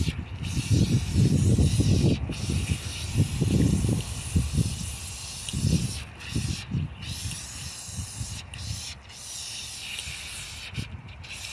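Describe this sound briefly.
Steady hiss of water running from a garden hose, with rubbing as hands scrub a dog's wet, soapy coat. Irregular low rumbles come and go.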